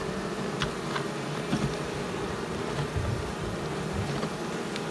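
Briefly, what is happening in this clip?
A mass of Asian honey bees (Apis cerana) buzzing steadily on the exposed combs of their hive during a honey harvest.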